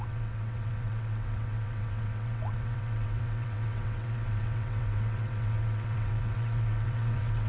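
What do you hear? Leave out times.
Steady electrical hum with a buzz of evenly spaced overtones, typical of mains hum picked up in the recording chain, slowly growing a little louder.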